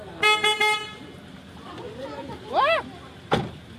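A car horn beeps three times in quick succession about half a second in. A voice calls out near the end, followed by a sharp knock.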